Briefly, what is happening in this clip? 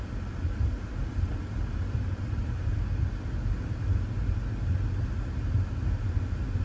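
Steady low rumble of a car driving uphill, heard from inside the car.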